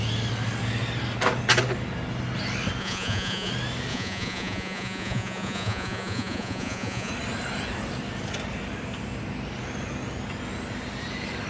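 Brushed-motor electric RC touring cars whining up and down in pitch as they speed up and slow down around the track. Under them runs a low steady hum that fades past the middle, and two sharp knocks come about one and a half seconds in.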